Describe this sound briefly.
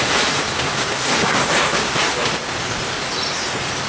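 Steady heavy rain on the tent.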